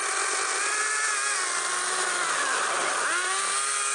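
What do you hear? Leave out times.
ES Industries LCHS1454 54V cordless chainsaw, 14-inch bar, cutting through an 18 cm log, its motor whine dipping in pitch as the chain bites under load and recovering between bites.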